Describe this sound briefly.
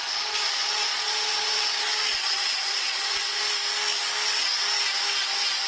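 Electric angle grinder with a hoof-trimming disc running with a steady whine while trimming a cow's claw.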